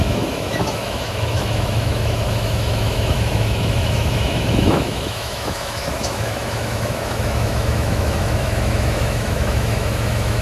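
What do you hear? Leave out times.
Engine of the cart touring the cornfield, running steadily with a low drone.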